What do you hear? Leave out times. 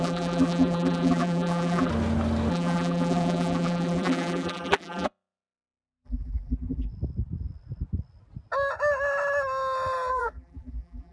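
Tractor engine running steadily under load while pulling a cultivator through the soil, cutting off suddenly.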